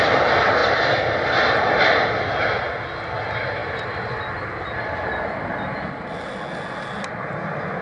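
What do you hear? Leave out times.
Airbus A320neo turbofan engines at takeoff power.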